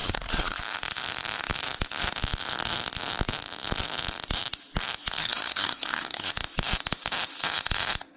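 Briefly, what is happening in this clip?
MIG welder set to about 52 amps running a weld on sheet steel, a steady dense arc crackle.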